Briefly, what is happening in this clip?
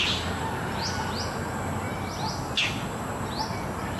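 Indochinese roller giving its harsh, scolding calls.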